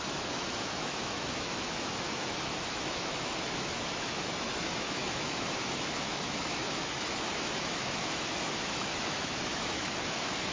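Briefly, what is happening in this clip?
Rushing water of the rocky stream at Torc Waterfall tumbling and splashing over boulders in small cascades, a steady, unbroken rush.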